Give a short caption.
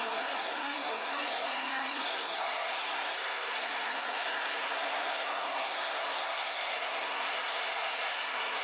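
Chevrolet square-body pickup's gas engine running at full throttle while pulling a weight-transfer sled, with a continuous loud engine note.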